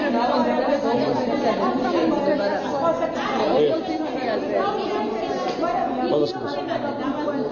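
Speech only: a man speaking Georgian at a press briefing.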